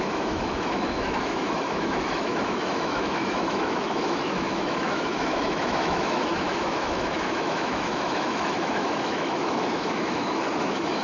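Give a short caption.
Freight train cars rolling past at speed: a steady rumble and clatter of steel wheels on the rails, with a faint high steady ring over it.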